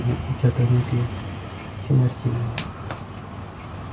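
An insect, most likely a cricket, chirping in a fast, even, high-pitched pulse throughout, under a low male voice that mumbles briefly in the first second and again about two seconds in.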